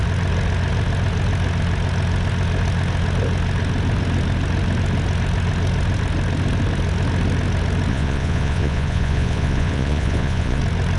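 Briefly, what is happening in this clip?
Fairchild PT-26 trainers' Ranger inverted inline six-cylinder engines idling on the ground, with a steady low hum and propellers turning.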